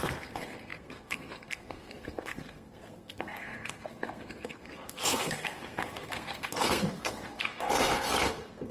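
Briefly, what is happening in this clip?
Wooden chopsticks clicking and scraping against a stainless steel bowl as rice is shoveled into the mouth, with chewing in between.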